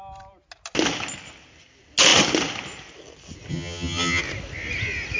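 Two sharp rifle shots from an AR-style semi-automatic rifle, about a second and a quarter apart, each dying away in a short ringing tail. The second shot is the louder.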